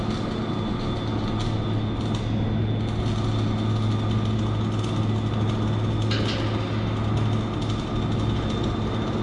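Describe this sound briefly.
Electric arc welding running without a break: a loud steady deep hum under a dense, even crackle, with a faint high whine above it.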